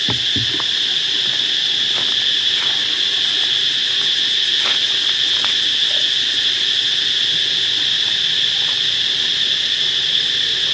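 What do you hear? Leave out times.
Steady, high-pitched drone of a chorus of insects in the surrounding vegetation, unbroken and even in level.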